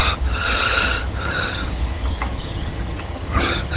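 A man breathing audibly close to the microphone: two or three breathy puffs in the first two seconds, with a faint click a little later.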